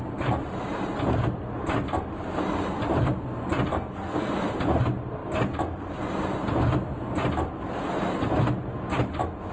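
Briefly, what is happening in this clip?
BBM FP500HSE automatic film bundling machine running as it wraps cartons in film.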